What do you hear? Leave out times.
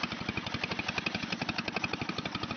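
A homemade table-mounted circular saw ripping an old trembesi (rain tree) log lengthwise.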